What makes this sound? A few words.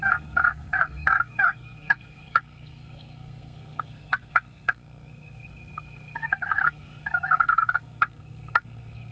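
wild turkey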